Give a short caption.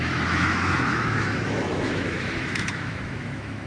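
A passing vehicle.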